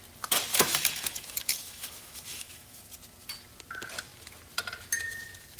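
Steel brake parts clinking and clanking as they are handled: a few sharp knocks about half a second in, then several short, ringing metallic clinks in the second half.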